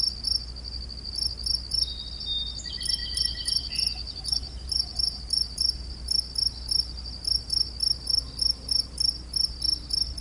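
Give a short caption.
Crickets chirping steadily at dusk.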